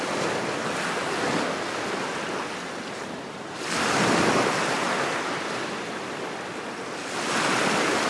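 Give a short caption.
Sea waves breaking and washing onto a beach.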